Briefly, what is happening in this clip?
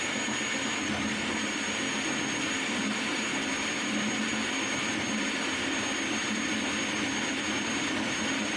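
Cordless drill boring into a steel door frame.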